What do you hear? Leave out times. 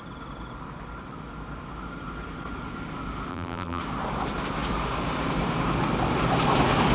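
NSW TrainLink XPT passenger train, with diesel-electric power cars, passing through at speed.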